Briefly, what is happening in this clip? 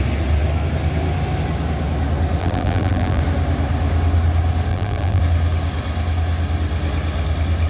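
Taiwan Railways R100-class diesel-electric locomotive running with a deep, steady engine drone as it moves slowly past, hauling flat wagons.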